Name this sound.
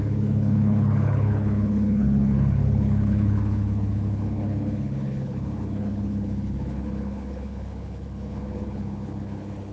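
bees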